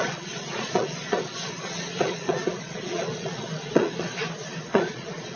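Chalk writing on a blackboard: faint, irregular taps and short scratches.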